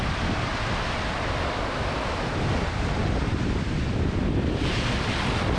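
Shallow ocean surf washing and breaking around the legs, with wind rumbling on the microphone. A louder rush of foaming water comes about five seconds in.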